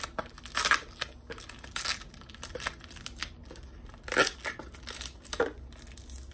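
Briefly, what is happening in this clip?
Tape and cardboard tearing as the taped end of a cardboard poster mailing tube is picked at and pulled open: a series of short, sharp rips and crinkles.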